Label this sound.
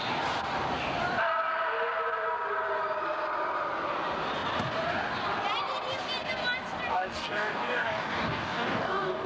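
voices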